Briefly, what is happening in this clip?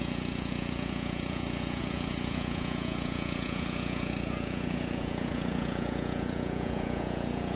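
Gas-powered pressure washer engine running steadily, with a steady hiss above it.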